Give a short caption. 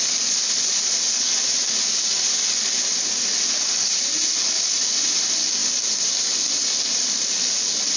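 Onion-and-spice masala paste sizzling steadily in a kadai after water has been added to keep it from burning, easing slightly over time.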